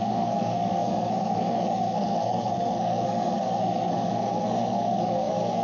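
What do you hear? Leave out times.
Steady low hum and hiss heard from inside a car cabin, the even drone of a running car.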